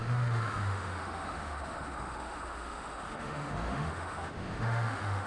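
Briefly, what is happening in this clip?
Toyota Corona engine running at idle, revved in five short blips at the throttle body, each rising briefly and dropping back to idle.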